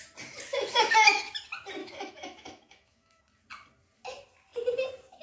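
Young boys laughing in several bursts, the loudest about half a second in, with more short laughs near the end.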